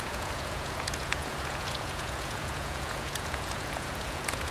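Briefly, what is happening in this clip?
Steady rain falling, with scattered sharp drop clicks.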